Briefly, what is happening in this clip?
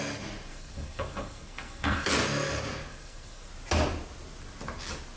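Metal parts and hand tools knocking and scraping on a steel workbench while a 5L40E transmission valve body is taken apart. There are about nine irregular clunks and scrapes.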